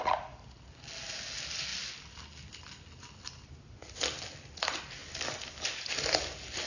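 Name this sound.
foam beads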